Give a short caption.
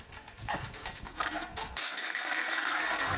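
Empty aluminium drink cans clattering, scraping and rolling on a tiled floor as puppies push and play with them: a dense run of tinny clicks and knocks over a low rumble.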